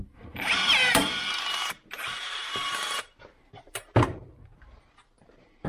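DeWalt cordless drill running in two bursts of about a second each while it drills into the metal switchboard box, then a single sharp knock about three and a half seconds in and a few light clicks near the end.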